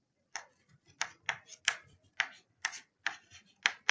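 Chalk writing on a chalkboard: a quick, irregular series of short taps and scratches, two or three a second.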